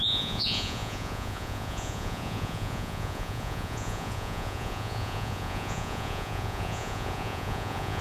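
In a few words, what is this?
animal chirp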